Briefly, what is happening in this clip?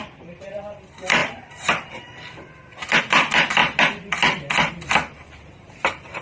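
Cleaver chopping shallots on a cutting board.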